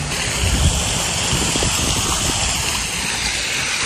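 Swimming pool water splashing and sloshing, a steady rushing hiss over an uneven low rumble.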